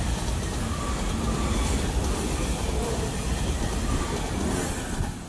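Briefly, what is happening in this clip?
Electric multiple-unit passenger train passing close by at speed: a steady rumble of wheels on the rails with a few sharp clacks.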